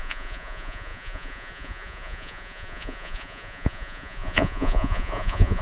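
Sea water around the diver: faint scattered clicking and patter with a low rumble, then louder irregular water sloshing from about two-thirds of the way through.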